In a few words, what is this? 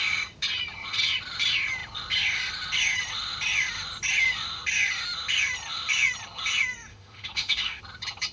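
waterhen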